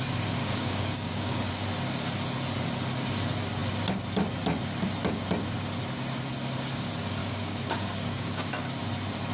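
Pork pieces sautéing with onion, garlic and tomatoes in a nonstick frying pan: a steady sizzle as a spatula stirs them, over a steady low hum. About four seconds in there is a quick run of about five spatula knocks against the pan.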